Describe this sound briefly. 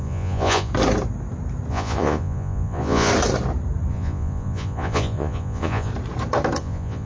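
Scattered knocks, scrapes and clatter of a walk-behind lawn mower and plastic milk crates being handled as the mower is lifted down off the crates onto the ground.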